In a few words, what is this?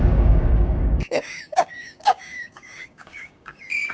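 cricket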